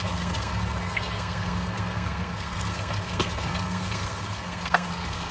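Steady hiss of light rain with a low hum underneath, and a few faint crunches as boots tread down the limestone fill around a post.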